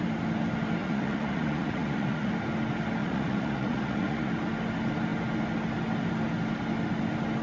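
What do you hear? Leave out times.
Diesel engine of a truck-mounted Hiab knuckle-boom crane running steadily at one constant speed to drive the crane's hydraulics.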